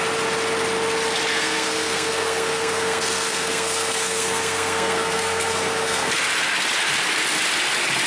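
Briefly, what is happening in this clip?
Large drum wood chipper running and chipping wood: a loud, steady mechanical clatter with a steady whine.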